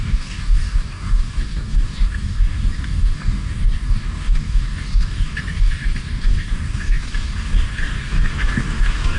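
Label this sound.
water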